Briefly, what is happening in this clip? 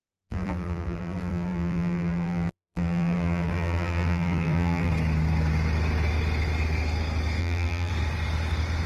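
A motor vehicle engine running steadily with a low hum, under a crowd's overlapping voices. The sound drops out abruptly for a moment a few times.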